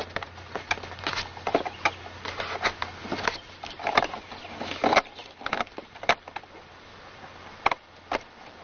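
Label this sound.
camera handling noise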